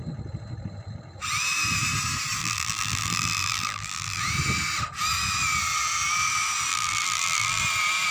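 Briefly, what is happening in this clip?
Small electric motors of a radio-controlled toy excavator whining as the boom, arm and bucket move. The whine comes in long stretches broken by short pauses.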